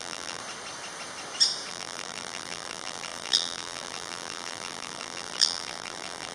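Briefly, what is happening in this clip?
A young female orange-backed woodpecker calling.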